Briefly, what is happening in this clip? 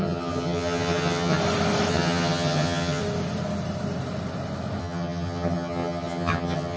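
Hitachi hydraulic excavator's diesel engine running steadily as it works.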